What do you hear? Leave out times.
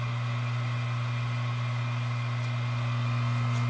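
Electric transfer pump running steadily with a deep hum, pumping biodiesel from the processor into the bottom of a finishing tank.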